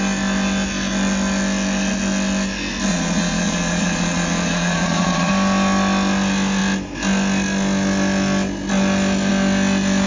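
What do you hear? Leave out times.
CNC wood turning lathe spinning a wooden blank while its double blades cut it into a turned spindle. A faint high whine comes first.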